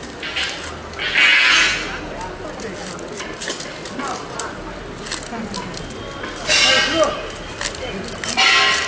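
Bamboo arrows being pulled in handfuls out of a straw teer target, a scraping, rattling rustle of shafts through straw, heard three times: about a second in, and twice near the end.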